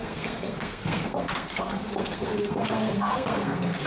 köln, antwerpener str. - wahltag / election day
bundestagswahl 2009, wahllokal in der grundschule
bundestag elections 2009, polling station at the elementary school
Cologne, Germany, 27 September 2009